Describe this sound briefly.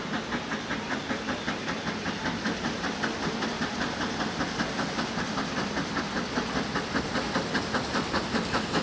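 Steam locomotive working with a rapid, regular exhaust beat and hiss, growing steadily louder as it approaches.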